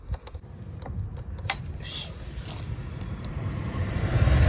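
Sharp metal clicks as a tractor battery terminal is worked loose with a tool, with one loud click just under two seconds in. A low rumble swells near the end.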